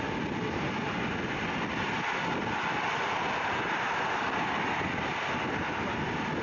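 Jet engines of taxiing aircraft running: a steady, loud rush that grows a little louder around the middle.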